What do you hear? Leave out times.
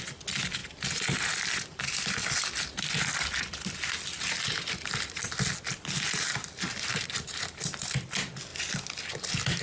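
Hands pressing and kneading slime packed with foam beads, giving crisp crackling pops in quick succession.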